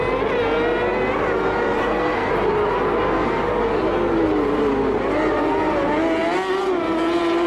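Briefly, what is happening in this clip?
Several kartcross buggies racing together, their high-revving motorcycle engines rising and falling in pitch through throttle and gear changes.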